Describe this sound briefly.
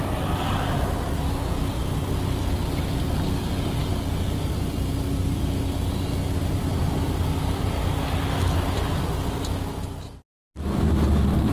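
Steady road and engine rumble of a moving vehicle heard from inside its cabin, with a constant low drone.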